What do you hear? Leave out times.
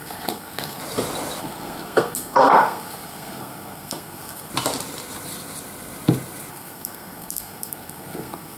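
Scattered faint clicks and light taps of small objects being handled on a table.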